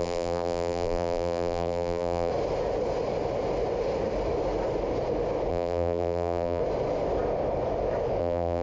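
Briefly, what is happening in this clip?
Singapore MRT train running between stations, heard from inside the car.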